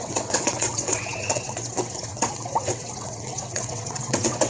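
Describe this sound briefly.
Koi feeding at the water surface around a hand: a rapid, irregular scatter of sharp wet smacks and splashes as they gulp food pellets. Under it runs the steady splash of water pouring into the pond.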